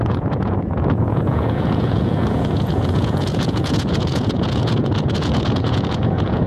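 Wind buffeting the microphone: a loud, steady low rumble broken by many short crackles.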